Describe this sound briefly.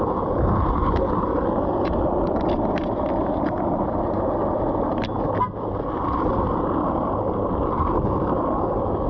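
Skateboard wheels rolling over rough, cracked asphalt: a steady loud rumble.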